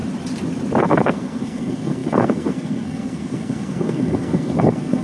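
Steady low rumble aboard a lobster boat, with wind buffeting the microphone and a few short louder sounds about a half, two and four and a half seconds in.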